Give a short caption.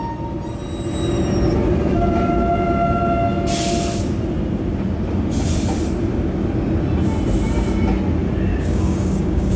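An Indian Railways electric locomotive hauling passenger coaches passes close by, with a steady loud rumble.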